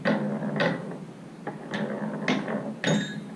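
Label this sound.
wooden toy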